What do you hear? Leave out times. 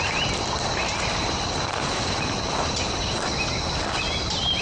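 Rainforest ambience: a steady high insect drone.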